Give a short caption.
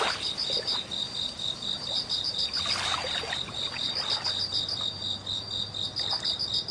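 Night-time nature ambience: a chorus of frogs and crickets keeps up a rapid, pulsing high-pitched chirping throughout.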